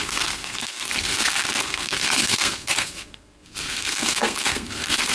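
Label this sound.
tea sachets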